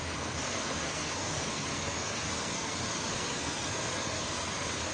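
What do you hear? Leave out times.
Mountain stream rushing over rock cascades below a waterfall: a steady, even rush of falling water that does not change.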